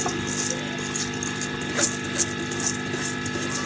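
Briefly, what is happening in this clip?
Uncooked rice poured into a pot of boiling, spiced potato water.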